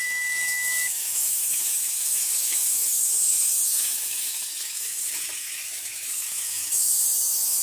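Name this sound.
sizzling meat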